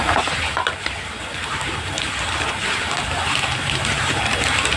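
Plastic spatula scraping and knocking in a plastic tray as a damp bait mix is stirred, with a few sharp clicks in the first second, then hands squeezing and kneading the mix with scattered faint ticks over a steady background hiss.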